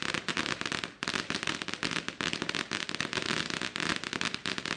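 A string of firecrackers going off in a rapid, continuous chain of sharp bangs, with a brief lull about a second in.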